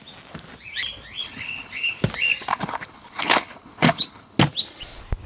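Birds chirping in the background, and about halfway through three sharp plastic knocks as a red folding plastic stool is handled and set down, with a few lighter clicks of steps on a plastic step mat.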